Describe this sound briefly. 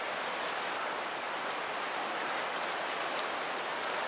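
Shallow creek water rushing steadily over a stony riffle.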